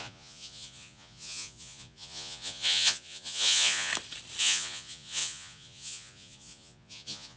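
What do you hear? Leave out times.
Dry floral foam, dusted with baby powder and gym chalk, being squeezed and crumbled between the fingers.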